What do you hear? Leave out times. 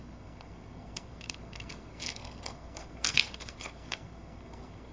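Irregular small clicks, taps and scrapes of a 35mm film cartridge being handled and seated in the open back of a Pentax K1000 film camera.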